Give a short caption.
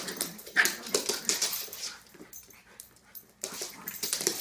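A puppy and a giant poodle at play: bouts of short whines, yips and scuffling, with brief lulls between the bouts.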